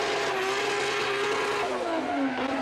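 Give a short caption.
Drift car's engine held at high revs as the car slides with its rear tyres spinning and smoking.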